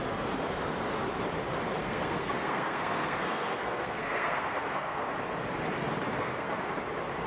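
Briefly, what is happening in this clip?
Long passenger express train passing close at speed, a steady loud rush and rattle of coach wheels on the rails.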